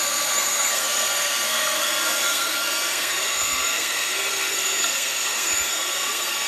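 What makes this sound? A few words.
hair dryer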